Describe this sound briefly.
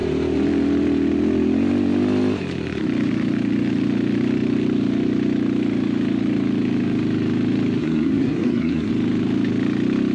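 Small motorcycle engine revving hard on a dirt trail.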